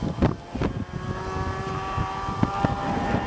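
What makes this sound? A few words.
model airplane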